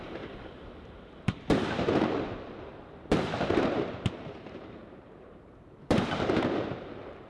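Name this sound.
fireworks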